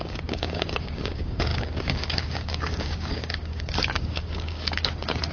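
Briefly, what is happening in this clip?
Aluminium mess-kit pots and lids being handled: scattered light clicks and rustles.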